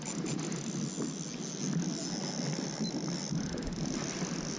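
Spinning reel being wound against a hooked fish, a faint run of small ticks from its gears and line, over a steady hiss.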